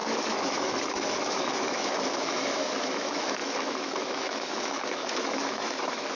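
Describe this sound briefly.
Segway tyres rolling over a gravel path.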